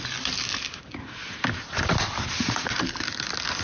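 Protective release film being peeled back from the adhesive surface of a diamond painting canvas: irregular crinkling and crackling, with a few sharp crackles.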